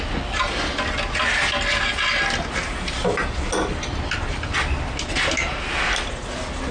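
Metal tools and engine parts clinking and clicking under hand work in a car's engine bay, with a denser rattling scrape around one and a half seconds in and sharp clicks a little later.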